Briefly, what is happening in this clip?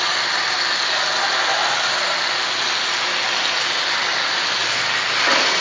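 Yogurt-marinated chicken pieces sizzling steadily in hot oil in a frying pan.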